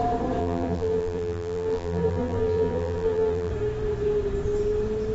Wind whistling through the edge of the window.